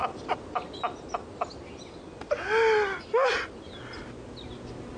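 A man sobbing in a string of short, gasping cries, then letting out a drawn-out wail that falls in pitch and a loud, sharp cry about three and a half seconds in.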